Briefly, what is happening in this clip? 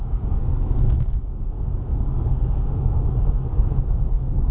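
Cabin noise of a 2016 Mercedes C300 coupe with a 2.0-litre turbocharged four-cylinder, cruising: a steady low rumble of engine and road with no rise or fall in pitch.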